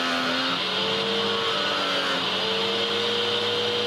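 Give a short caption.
Pressure washer running on a gravity-fed water supply, spraying soap through a foam cannon: a steady machine hum under a loud hiss of spray.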